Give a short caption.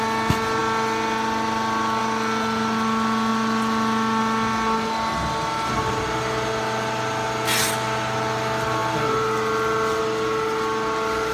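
Hydraulic sawdust pallet hot press machine running: a steady mechanical hum with several held tones, some of which drop out and come back a few times.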